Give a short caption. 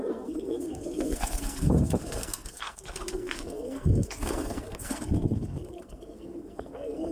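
A group of domestic pigeons cooing continuously, overlapping one another, with a few short sharp thumps.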